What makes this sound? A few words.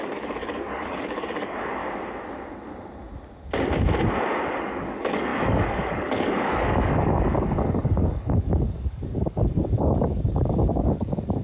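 machine gun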